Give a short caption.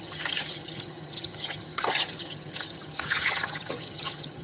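A hand kneading and squeezing a raw egg into a crumbly meatball mixture in a plastic bowl: irregular wet squelches with a few sharp clicks, over a faint steady hum.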